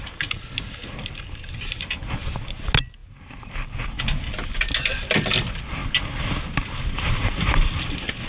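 Handling noises on a boat deck: scattered clicks and knocks over a low rumble, with one sharp, loud knock about three seconds in, followed by a moment of near silence, and a few heavier thumps near the end.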